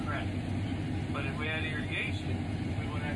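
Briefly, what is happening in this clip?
Farm machine's engine running steadily, a constant low drone heard from inside the closed cab, with faint voices over it now and then.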